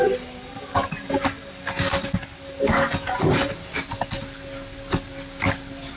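Computer keyboard keystrokes: a run of uneven, light taps as a short line of text is typed, over a faint steady hum.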